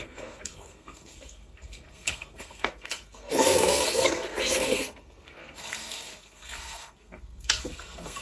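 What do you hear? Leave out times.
Close-up eating sounds: wet chewing and lip-smacking of rice and curry eaten by hand, with fingers squishing and mixing rice on the plate, in many short clicks and a few longer wet stretches.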